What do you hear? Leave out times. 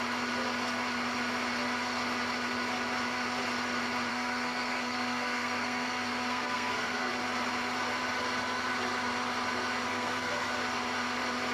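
Electric blender running continuously, grinding ice cubes and apple chunks with water into juice.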